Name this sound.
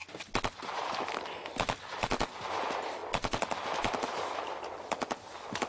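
gunfire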